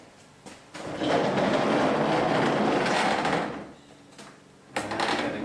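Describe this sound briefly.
Handling noise: a sharp click.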